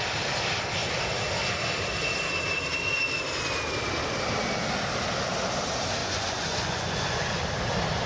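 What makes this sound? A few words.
jet airliner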